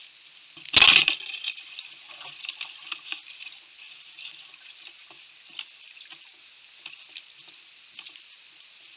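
A sharp knock on the plastic kayak about half a second in, followed by faint, irregular crackling ticks.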